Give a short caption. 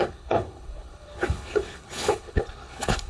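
Irregular clicks and knocks of a screwdriver and gloved hands working at a VW Crafter's plastic front grille and bumper trim, reaching for the Torx screws at the back of the mounting.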